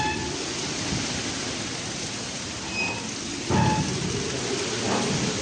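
Heavy rain falling steadily on a road and fields. A few brief high calls sound over it, and there is a sudden low rumble about three and a half seconds in.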